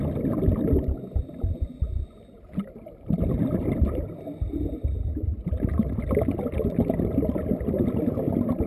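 Scuba regulator exhaust bubbles heard underwater: dense low bubbling and gurgling from a diver's exhalations, with a pause of about a second a little under two and a half seconds in before the bubbling resumes.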